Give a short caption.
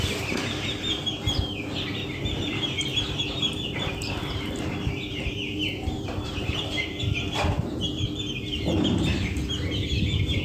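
A flock of young Australorp chickens peeping and clucking continuously in a dense high chatter.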